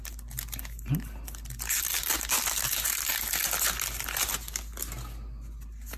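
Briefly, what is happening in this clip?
Foil wrapper of a Magic: The Gathering booster pack being torn open by hand.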